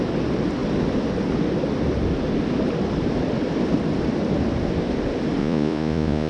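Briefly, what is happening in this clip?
Mountain stream rushing over rocks below a small waterfall: a loud, steady rush of water.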